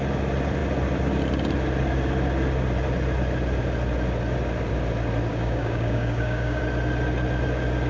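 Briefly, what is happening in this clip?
Kawasaki Z900 inline-four motorcycle engine running steadily at low revs, with other motorcycle engines rising and falling in pitch around it. A few sharp clicks stand out.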